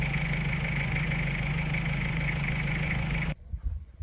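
Steady mechanical hum of a small camera drone's motors and propellers in flight, a low hum with a higher whine over it, cutting off suddenly near the end.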